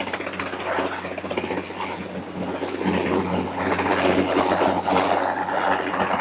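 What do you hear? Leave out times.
Helicopter hovering overhead.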